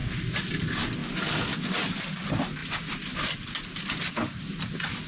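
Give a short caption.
Scattered scuffs and light knocks of shoes on rock, bark and dry leaves during a climb up a leaning log on a dry rock face.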